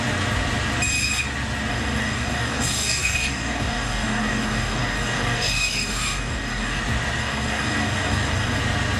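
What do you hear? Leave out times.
Meat bandsaw running with a steady hum.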